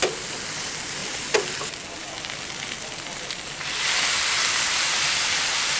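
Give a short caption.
Pork belly pieces sizzling in hot fat in a frying pan, with two sharp clicks of the metal spatula against the pan.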